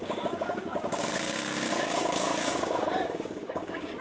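A motorcycle passing close by: a loud engine rush comes in suddenly about a second in, holds for about two seconds, then fades. It sounds over the chatter of a crowd.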